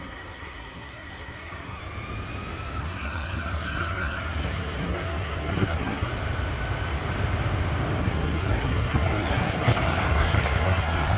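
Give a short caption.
Boeing 757-200's Rolls-Royce RB211 turbofans spooling up to takeoff thrust.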